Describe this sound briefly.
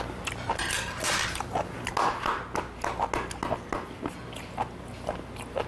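A person chewing raw beef aorta (ttaerong, also called odeuregi), its gristly, crunchy texture giving a string of irregular crisp crunches.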